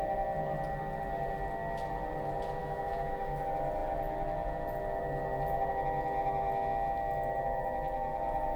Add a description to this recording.
Inside the first hall of the bridge. The sound of a mechanic installation by the artist group "Therapeutische Hörgruppe Köln" during the Brueckenmusik 2013. soundmap nrw - social ambiences, art spaces and topographic field recordings/